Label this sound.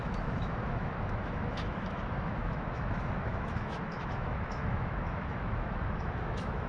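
climbing gear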